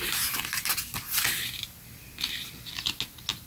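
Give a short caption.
Pages of an album photo book being turned and handled.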